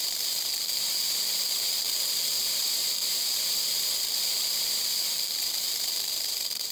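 A rattlesnake's rattle buzzing steadily as a dry, high-pitched hiss.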